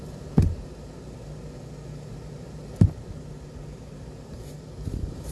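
Steady low hum of room noise with two short, dull knocks about two and a half seconds apart, and a few softer bumps near the end.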